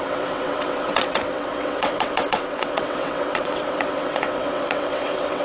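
Handling noise from a plastic reptile tub: sharp clicks and taps, with a quick run of four about two seconds in and a few single ones after, over a steady hum.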